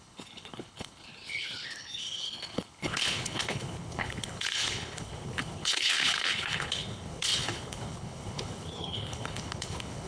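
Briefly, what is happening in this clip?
Birds chirping over a quiet background.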